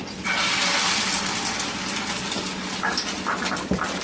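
Egg-coated shami kabab going into hot oil in a frying pan: the oil starts sizzling about half a second in, then eases a little, with scattered pops and crackles.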